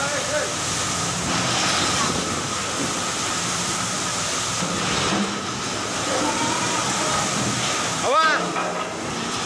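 Storm seawater washing and sloshing across a ship's deck as waves come aboard: a loud, steady rush of water.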